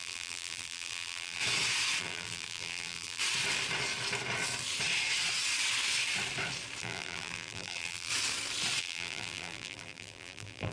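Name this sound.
sizzling batter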